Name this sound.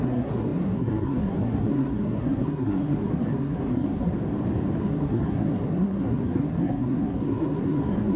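machine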